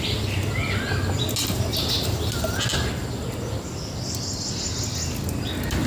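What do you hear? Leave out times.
Birds chirping and calling, with scattered small clicks and knocks from a chrome double tap being turned by hand onto a threaded water pipe.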